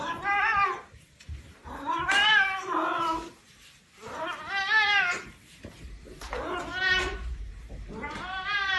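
A domestic cat meowing: five long, drawn-out meows, each rising and then falling in pitch, about every two seconds.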